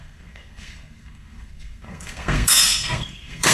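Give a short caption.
Steel longsword training blades clashing.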